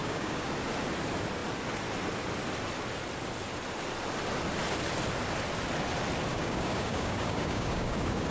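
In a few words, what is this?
noise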